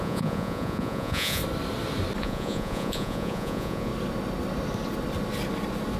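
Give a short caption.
Light handling sounds of a vinyl Funko Pop figure.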